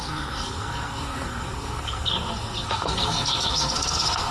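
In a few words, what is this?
songbird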